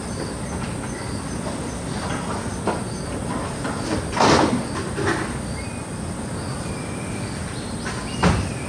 Mogimachi, Nagasaki, Nagasaki Prefecture, Japon - Chime
Few hours after Chaba typhoon in Mogi.